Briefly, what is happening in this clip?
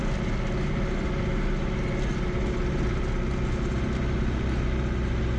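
Fiat 80-90 DT tractor's diesel engine running steadily under way, heard from inside the cab as an even, pitched drone.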